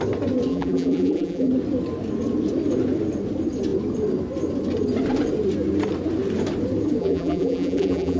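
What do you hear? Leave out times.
A flock of domestic fancy pigeons cooing together in a continuous, overlapping chorus.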